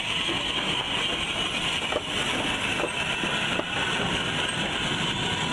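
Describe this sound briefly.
Peckett saddle tank steam locomotive with its open passenger wagons rolling past close by.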